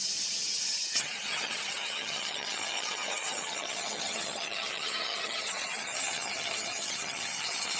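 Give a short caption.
Plasma torch of a CNC pipe cutting machine hissing steadily as it cuts through square steel tube.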